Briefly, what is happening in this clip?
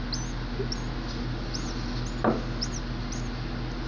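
A featherless nestling bird giving begging chirps while being hand-fed.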